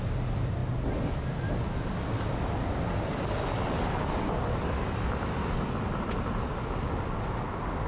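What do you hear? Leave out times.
Steady city traffic noise, a dense rumble of road vehicles.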